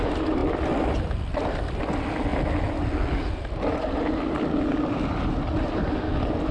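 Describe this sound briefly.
Riding noise of an electric mountain bike on a dirt trail: wind buffeting the microphone and tyres rumbling over the ground, with a steady hum running through it and a few small knocks.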